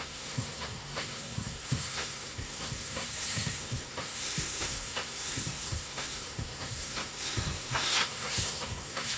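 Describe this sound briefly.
Airbrush spraying paint while lettering a name on a T-shirt, its hiss coming in many short bursts as the trigger is worked stroke by stroke.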